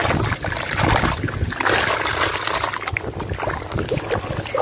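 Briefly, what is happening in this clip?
Dry sand-cement chunks crushed and crumbled by hand into a plastic tub of muddy water, a dense gritty crackle as the crumbs fall in. Later the hands squelch and slosh through the wet slurry.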